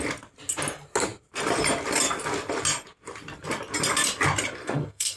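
Irregular clicking, scraping and clinking of metal hand tools being handled, with one sharp click about a second in.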